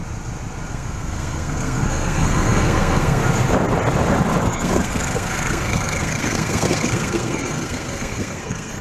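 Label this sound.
diesel locomotive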